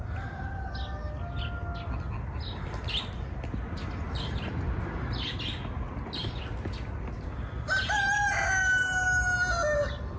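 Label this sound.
rooster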